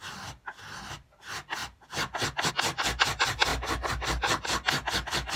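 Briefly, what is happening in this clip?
Small violin-maker's finger plane shaving the spruce top of an old violin in quick, short strokes, refining its coarsely carved arching.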